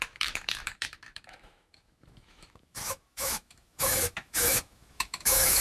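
Aerosol can of white crack-test developer shaken, its mixing ball rattling in quick clicks for about the first second and a half, then sprayed in about five short hissing bursts from about three seconds in, the last one the longest.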